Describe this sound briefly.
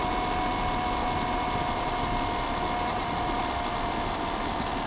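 Electric motor and gear drive of a Traxxas Stampede 4x4 RC car whining steadily as it drives, heard from a camera mounted on the car, its pitch shifting slightly with speed. Underneath runs a steady noise of the tyres rolling over gravel.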